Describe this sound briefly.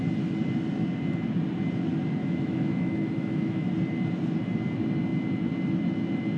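Boeing 747-400 jet engines heard from inside the passenger cabin while the airliner taxis: a steady, even rumble with a steady high whine above it.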